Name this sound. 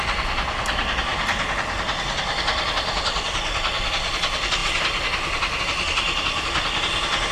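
steam train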